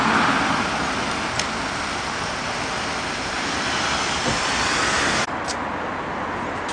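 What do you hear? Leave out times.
Road traffic.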